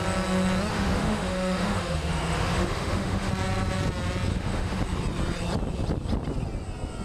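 DJI Phantom quadcopter's electric motors and propellers whirring, heard from on board, with several pitches weaving up and down as the drone descends and settles onto the pavement. Near the end the pitches fall away together as the motors spin down.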